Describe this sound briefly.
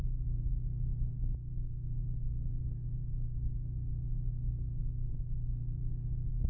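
Steady low rumbling drone, the even hum of a moving enclosed vehicle or lift, holding level without change.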